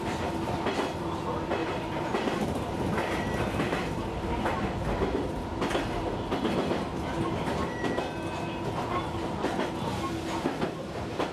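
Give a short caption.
815 series electric train running on the track, heard from the driver's cab: wheels clacking over rail joints at uneven intervals over steady running noise.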